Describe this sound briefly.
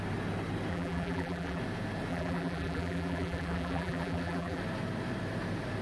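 Small aircraft's engine droning steadily, heard from inside the cabin: a loud constant low hum with a few thin steady tones above it.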